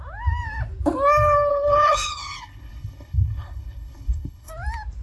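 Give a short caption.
Cat mewing.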